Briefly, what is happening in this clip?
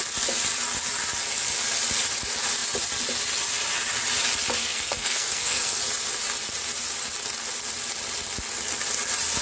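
Marinated boneless chicken pieces sizzling steadily in oil in a pan while a wooden spatula stirs and turns them, with occasional light taps and scrapes against the pan.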